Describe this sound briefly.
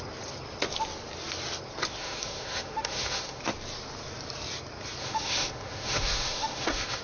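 Wet cement mortar slapped and pressed onto a brick wall by hand.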